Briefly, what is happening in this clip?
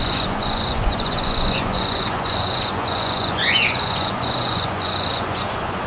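Steady rain falling, with an insect trilling in quick even pulses at one high pitch throughout.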